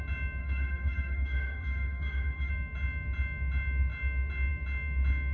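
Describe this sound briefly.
Railroad crossing bell ringing with rapid, evenly spaced strokes, over a steady low rumble.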